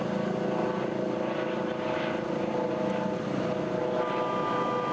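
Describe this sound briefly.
Steady engine noise of idling fire trucks and rescue equipment at a vehicle extrication, with indistinct voices of the crew.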